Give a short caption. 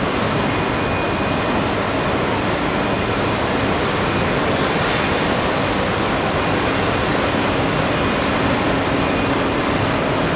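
Heavy industrial plant giving off a steady, even rushing noise, with a faint high whine and a low hum running through it.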